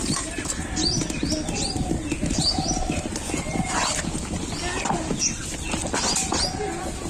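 Small birds chirping over and over in short, quick high calls, with a couple of sharp knocks about three and a half and four and a half seconds in.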